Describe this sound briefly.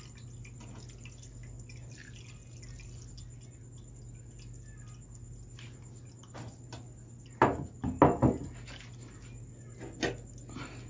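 Perforated plastic ladle knocking and scraping against a metal mesh strainer while scooping wet cooked tapioca pearls, with water dripping through. The knocks come in short groups.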